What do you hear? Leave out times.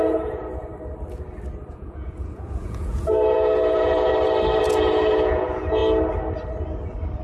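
Norfolk Southern diesel freight locomotive sounding its air horn as it approaches, a chord of several tones in a series of blasts: two long, three short.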